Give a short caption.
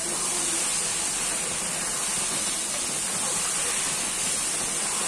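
Raw chicken pieces frying in hot oil and masala in a kadai.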